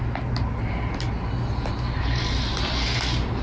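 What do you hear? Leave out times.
Handling noise: a string of light clicks.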